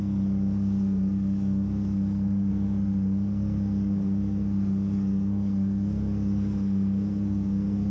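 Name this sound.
jet ski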